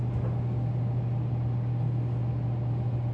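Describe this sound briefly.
Local electric train on the Kagoshima Main Line running steadily, heard from inside the front car: a constant low hum with a running rumble over it, holding even with no change in speed.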